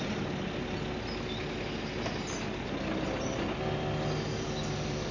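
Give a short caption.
Scania R440 timber truck's engine running steadily to drive the V-Kran V13 loader crane's hydraulics.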